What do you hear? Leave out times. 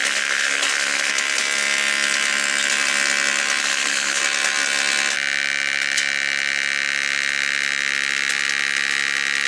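Woodmaster 18-inch planer-molder running steadily at a slow feed, its steel profile knives cutting a molding profile into a curved trim blank, with the dust collector running.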